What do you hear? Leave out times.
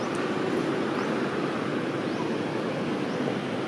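Steady outdoor background noise, like wind.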